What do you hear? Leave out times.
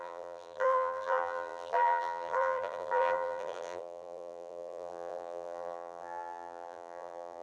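Russian hound baying as it runs a hare's trail.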